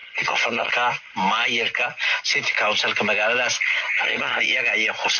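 Speech: a man talking in short phrases with brief pauses.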